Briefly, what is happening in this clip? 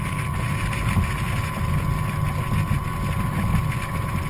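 Evinrude 50 hp E-TEC two-stroke outboard motor running steadily with the boat under way, a constant low rumble with a steady whine over it. Wind buffets the microphone.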